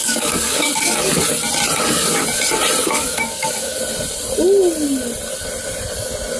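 Metal spoon stirring chicken and potatoes in tomato sauce in an aluminium pot, scraping and clinking against the pot over a steady sizzle of frying. The clinking stops about halfway through, with a short voice sound about four and a half seconds in, and the sizzle goes on.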